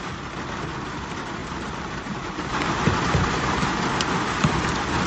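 Razor blade scraping melted plastic off a textured plastic dashboard: a scratchy hiss that grows louder about halfway through, with a couple of small clicks.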